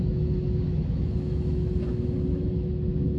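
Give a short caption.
Cabin noise of a jet airliner taxiing, heard from inside.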